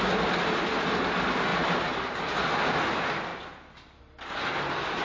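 A casket being pushed into a mausoleum crypt: a rough sliding, rolling scrape for about four seconds, then a second, shorter push near the end.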